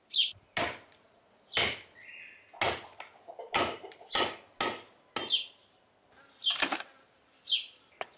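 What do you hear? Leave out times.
Hatchet chopping through a rack of raw lamb ribs on a wooden stump block.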